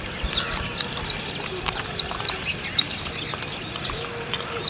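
Small birds chirping: many short, high chirps scattered irregularly over faint background noise.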